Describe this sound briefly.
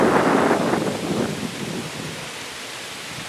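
Steady outdoor noise with rustling on a handheld camera's microphone.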